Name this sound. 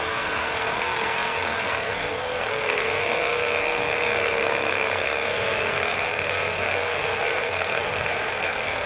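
pole saw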